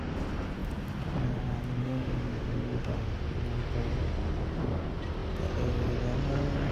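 Yamaha NMAX 155 scooter riding in traffic: the engine runs under a steady rush of road and wind noise, its pitch rising from about a second in, dropping around the middle and rising again near the end as it speeds up and slows.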